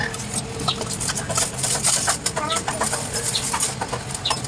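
Light scattered clicks and scrapes of hands turning a new spin-on oil filter onto its mount on an Isuzu D-Max diesel engine, with a few short high squeaks about two and a half seconds in.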